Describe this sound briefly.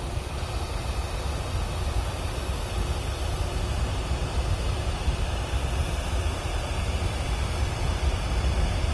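Electric heat gun blowing hot air steadily to shrink heat-shrink tubing over a soldered conductor.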